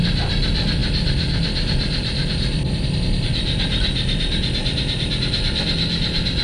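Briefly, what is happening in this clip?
Recorded swift calls: a continuous, dense high twittering chatter. A steady low hum runs underneath.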